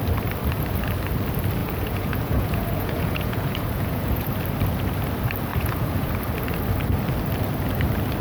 Rua da Praia, Pinhão, Portugal - Noite, chuva - Rua da Praia, Pinhão, Portugal
Noite, chuva - Rua da Praia, Pinhão, Portugal Mapa Sonoro do Rio Douro. Night and rain in Pinhao, Portugal. Douro River Sound Map
19 February 2014